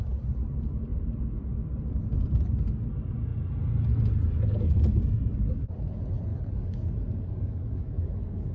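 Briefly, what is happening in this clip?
Steady low road rumble of a moving car, heard from inside the car, with a few faint ticks.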